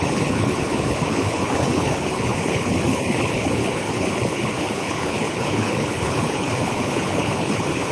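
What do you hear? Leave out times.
Shallow creek running over a stony bed: a steady rushing and gurgling of water.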